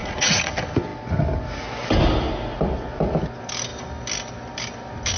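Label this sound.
ratchet wrench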